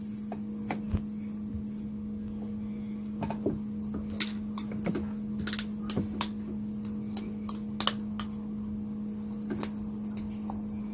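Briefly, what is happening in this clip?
Red fox chewing food off the ground.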